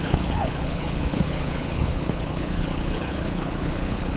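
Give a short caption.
Steady low hum of a distant motor, with faint voices in the background.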